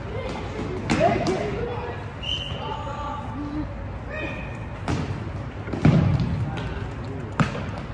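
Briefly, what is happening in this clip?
Futsal ball being kicked and bouncing on a hard gym floor in a string of sharp thuds.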